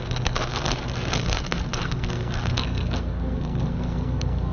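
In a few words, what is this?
Spanish moss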